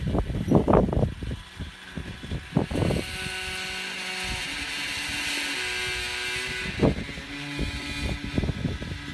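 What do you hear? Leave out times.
Yaesu G-5500 azimuth-elevation antenna rotator running, its geared motor drive grinding: a fault that shows after only 12 days of use.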